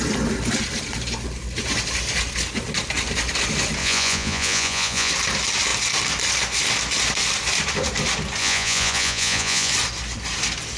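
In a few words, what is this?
rustling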